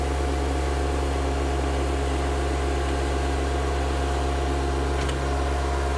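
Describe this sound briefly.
Compact tractor-loader-backhoe's engine running steadily at a constant speed close by.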